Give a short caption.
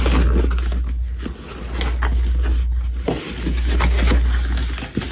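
Camera packaging being handled and opened by hand: irregular rustling, crinkling and tearing of paper and plastic with scattered clicks.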